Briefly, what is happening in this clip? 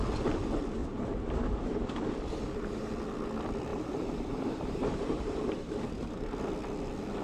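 Mountain bike rolling over a rough trail with wind buffeting the microphone: a steady rush of tyre and wind noise, with a few sharp clicks and knocks from the bike.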